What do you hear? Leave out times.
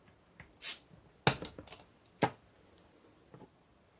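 Porcelain plate and chopsticks set down on a wooden table: a short scrape.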